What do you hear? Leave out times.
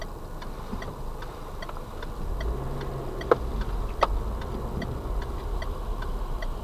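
Car's indicator flasher ticking steadily inside the cabin, with evenly spaced ticks over a low engine and road hum.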